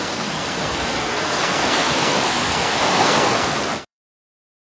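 Steady rushing of water, like surf on a shore, swelling a little near the end and cutting off abruptly about three and a half seconds in.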